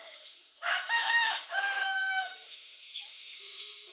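A rooster crowing once, starting about a second in: a loud call of about a second and a half that ends on a long held note.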